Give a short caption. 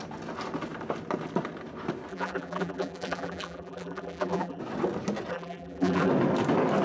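Trading-card booster packs and plastic packaging being handled: scattered light clicks and taps.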